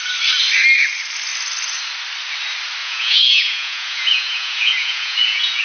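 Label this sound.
owl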